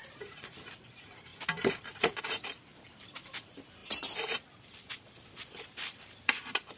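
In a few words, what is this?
rebar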